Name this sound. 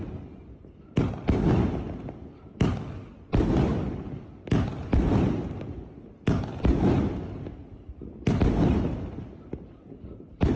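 fireworks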